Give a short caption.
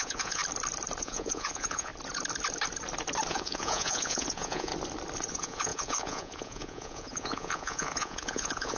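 Bats chittering.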